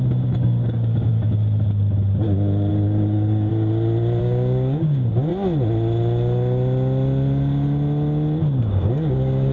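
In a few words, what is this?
race car engine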